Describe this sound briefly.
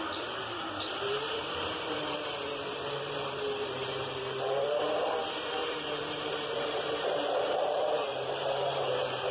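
Handheld power tool spinning a wire cup brush against the rusty metal of a drill press column and base, stripping rust. The motor's pitch sags and recovers as the brush is pressed on and eased off.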